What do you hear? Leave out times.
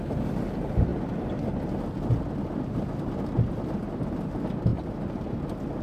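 Steady low rumble and air noise inside a car waiting at a drive-thru window.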